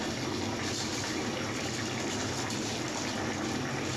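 Water boiling steadily in a pan as washed rice is poured in from a bowl, with a few faint clicks.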